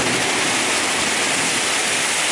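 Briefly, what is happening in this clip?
Heavy rain pouring down on a city street and its surroundings, a dense, steady hiss of a downpour.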